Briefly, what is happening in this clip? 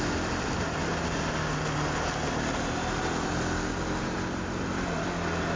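Bajaj Pulsar 200NS single-cylinder engine running at low, slightly varying speed in slow traffic, over a steady rush of road noise.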